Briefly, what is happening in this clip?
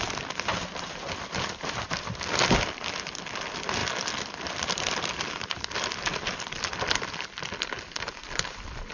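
Rustling and crinkling of hands working potting soil and pots while repotting plants.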